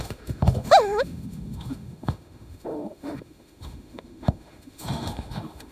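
Shetland sheepdog puppy giving a sharp, high yelp about a second in, its pitch wavering, followed by a few quieter, shorter yips and scuffles.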